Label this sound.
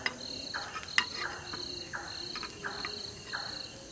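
insects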